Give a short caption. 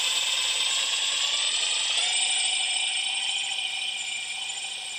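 Ferguson TE20 dynamo spun on the bench by an electric motor.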